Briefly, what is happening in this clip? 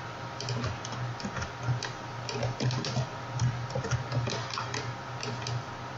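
Computer keyboard keys and mouse buttons clicking in irregular clusters over a steady low hum.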